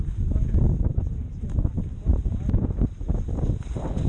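Skis, boots and poles clattering and scraping on wet snow in many irregular clicks and knocks, over a low wind rumble on the microphone.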